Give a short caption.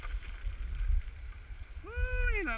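Irregular low rumbling buffets of wind and movement on a head-mounted camera's microphone as the wearer walks down a dirt forest trail, over a faint steady rush of the river below.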